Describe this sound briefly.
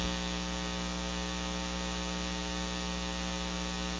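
Steady electrical hum and buzz.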